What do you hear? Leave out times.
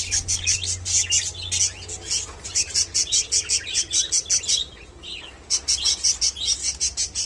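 Budgerigars chirping: scattered short chirps.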